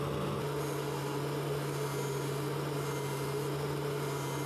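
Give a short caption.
A few light clicks of metal tweezers on a watch case.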